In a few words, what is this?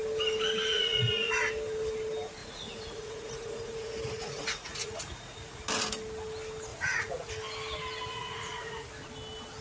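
bird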